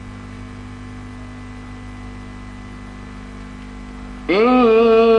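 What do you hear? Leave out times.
A faint, steady electrical hum with hiss from an old television recording fills a pause in Quran recitation.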